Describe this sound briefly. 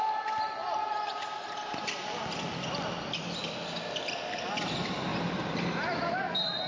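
Live game sound on an indoor basketball court: the ball bouncing on the hardwood floor and sneakers squeaking, with players' voices carrying in the hall.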